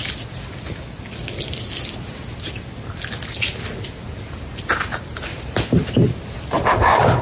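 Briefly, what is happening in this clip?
Slime handled by hand: quiet squishing and stretching.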